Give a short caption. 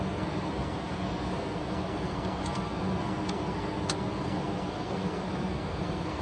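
Steady cockpit noise of a Cessna Citation Latitude business jet in flight.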